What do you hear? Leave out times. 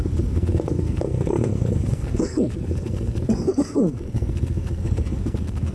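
Several quad bike engines idling with an even low rumble.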